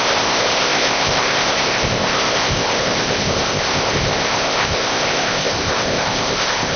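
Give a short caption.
Laser cutting machine cutting sheet steel, with a loud, steady hiss from the cut and its gas jet.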